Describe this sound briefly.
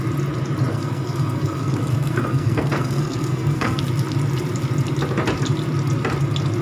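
Battered shrimp deep-frying in oil in a wok: a steady sizzle with scattered small crackles, over a steady low hum.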